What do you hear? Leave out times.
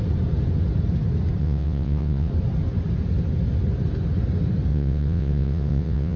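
Steady low rumble of engine and airflow noise inside the cabin of a Boeing 747-8 airliner descending on approach.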